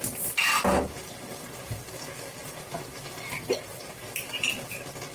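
A brief rush of running or splashing liquid about half a second in, then a few faint light clicks of kitchenware being handled.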